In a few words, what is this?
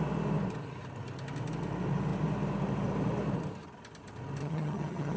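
winch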